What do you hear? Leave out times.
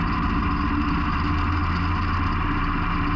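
Harley-Davidson Sportster 883's air-cooled V-twin engine running as the bike pulls away and rides along.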